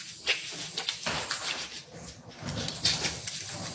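Irregular knocks, clicks and rustling from a phone being handled and carried while the holder moves about a small, echoing restroom.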